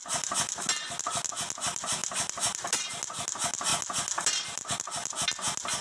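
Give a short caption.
50 kg mechanical power hammer running with rapid, steady metallic blows, driving a chisel to score notches across a flat steel bar.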